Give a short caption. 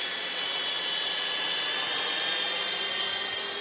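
Small battery-powered gyroscopic RC toy helicopter in flight.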